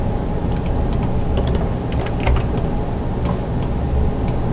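Scattered light clicks of a computer keyboard and mouse being used, over a low steady hum.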